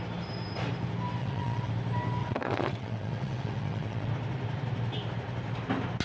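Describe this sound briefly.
A steady low engine hum from a running vehicle, with a few sharp metal clicks and knocks of hand tools on a removed distributor housing.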